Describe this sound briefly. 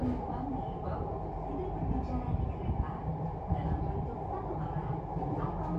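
Jakarta MRT train running, heard from inside the passenger car: a steady rumble from the wheels and running gear.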